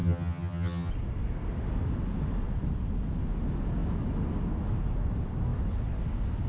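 Steady low rumble of a car driving, mostly road and wind noise, with a brief click a little under a second in.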